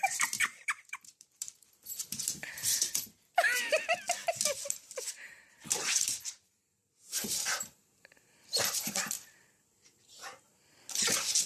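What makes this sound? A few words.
dog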